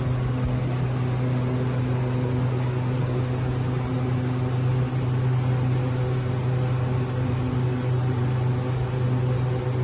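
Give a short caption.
A steady low machine hum under an even hiss.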